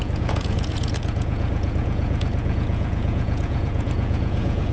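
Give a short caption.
UTB Universal 445 DT tractor's diesel engine running steadily under load, driving a log splitter, with a few sharp cracks of wood splitting.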